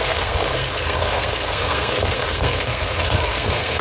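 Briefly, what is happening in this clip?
Onions, garlic and tomato paste sizzling steadily as they fry in oil in a nonstick wok. A wooden spatula stirs them, scraping and tapping the pan now and then.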